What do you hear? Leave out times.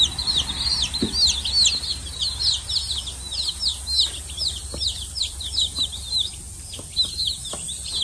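A batch of baby chicks peeping steadily: many short, high chirps, each falling in pitch, coming thick and fast.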